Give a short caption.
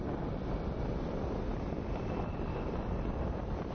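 Wind rushing over the microphone of a moving vehicle, a steady noise with a low road rumble underneath.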